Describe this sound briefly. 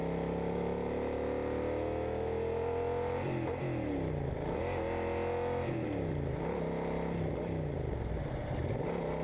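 Yamaha Super Tenere 1200's parallel-twin engine under way.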